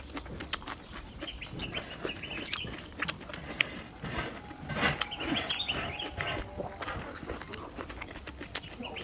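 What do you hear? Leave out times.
Small birds chirping.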